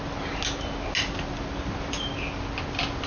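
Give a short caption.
Scattered clicks and crackles of hand work on a freshly cured fibreglass moulding and its mould on a workbench.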